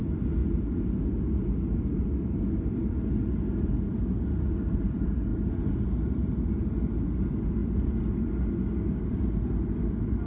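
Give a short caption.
Cabin noise of a Boeing 737 rolling along the runway.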